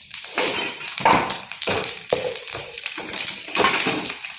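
Wooden spatula stirring and scraping through a tempering of urad dal, mustard seeds, cumin and dried red chillies frying in ghee in a nonstick pan, in irregular strokes over a faint sizzle.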